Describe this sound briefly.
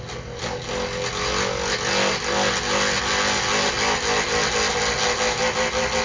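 Small electric motor spinning an aluminium disc.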